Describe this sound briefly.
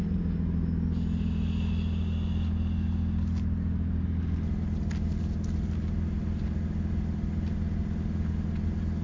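Car engine idling with a steady low exhaust drone from a broken exhaust pipe under the car, which the owner suspects has a hole in it.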